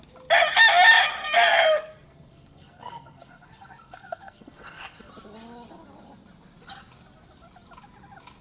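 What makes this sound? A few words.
rooster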